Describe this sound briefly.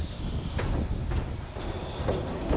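Narrow-gauge passenger train cars rolling across a trestle: a steady rumble of wheels on rail with irregular clicks and knocks from the rail joints.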